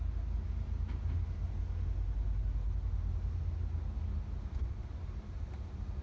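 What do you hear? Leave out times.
Tour bus driving on a freeway, heard from inside the cabin: a steady low rumble of engine and road noise with a faint hum.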